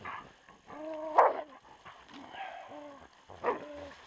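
West Siberian Laikas barking in short, pitched calls as they worry the carcass of a freshly shot bear, the loudest about one and a half seconds in.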